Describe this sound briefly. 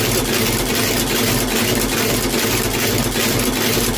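Outsole stitching machine running steadily, its needle and awl stitching a leather sole to the welt of a shoe through the original stitch holes. It gives a rapid, even clatter over a steady motor hum.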